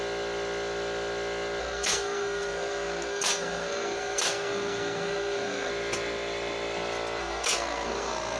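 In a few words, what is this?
construction tools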